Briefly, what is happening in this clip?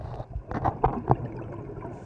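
Underwater scuba breathing through a regulator.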